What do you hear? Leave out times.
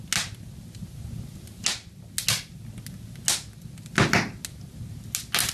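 Split logs burning in an open fireplace, crackling with irregular sharp pops, some coming in quick clusters, over a faint low rush of the flames.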